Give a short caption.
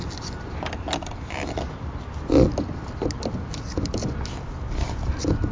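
Black corrugated plastic pipe being handled and pushed onto a PVC pipe fitting: scattered rustles, scrapes and clicks of ribbed plastic, with the light clink of its metal hose clamp.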